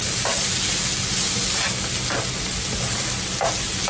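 Ground turkey with tomato and onion sizzling in a nonstick skillet over a gas flame while a spatula stirs it, with a few short scrapes and taps of the spatula against the pan, the loudest about three and a half seconds in. A low steady hum runs underneath.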